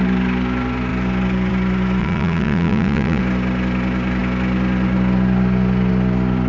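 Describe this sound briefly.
New Holland TS115 tractor's diesel engine running steadily at constant speed.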